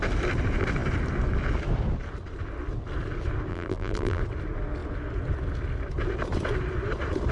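Boyueda electric scooter riding off-road over rough dirt: wind buffets the microphone and the tyres rumble, with scattered knocks and rattles from bumps and a faint steady motor whine in the second half.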